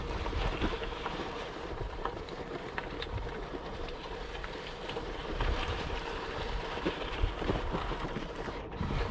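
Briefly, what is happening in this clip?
Wind buffeting the microphone over the rumble of bicycle tyres rolling on a gravel and sand track, a steady jostling noise with no pauses.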